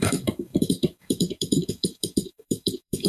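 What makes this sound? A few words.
computer keyboard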